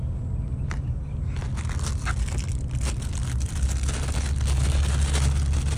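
Thin plastic packaging bag crinkling and rustling as a clear phone case inside it is lifted and handled. It starts about a second in and keeps up in quick, irregular crackles, after a few scattered clicks of paper and packaging.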